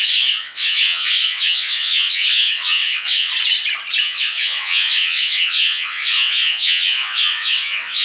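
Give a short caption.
A flock of budgerigars chattering without a break, many short calls and chirps overlapping.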